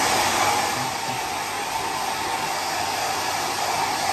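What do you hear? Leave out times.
Handheld hair dryer running steadily, blowing warm air over a baby monkey's wet fur.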